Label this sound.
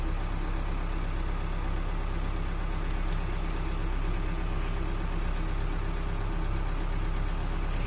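backhoe engine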